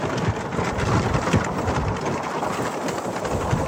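An electric golf cart driving over gravel: steady crunching of its tyres on the loose stones.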